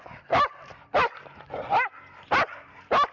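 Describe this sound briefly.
Small fluffy dog barking close to the microphone.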